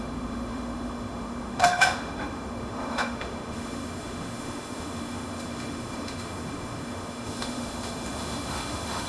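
Metal utensils clanking against stainless-steel pans in a commercial kitchen: two sharp knocks about one and a half seconds in, another a second later, and lighter clinks near the end, over a steady hum.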